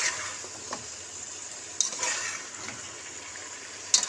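Potato sticks frying in masala in a metal pot, with a steady sizzle. A metal slotted spatula stirs them, scraping and clinking against the pot a handful of times.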